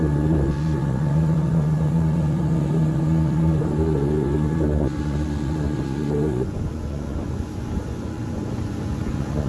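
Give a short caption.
Motorboat engine running steadily while the boat is under way.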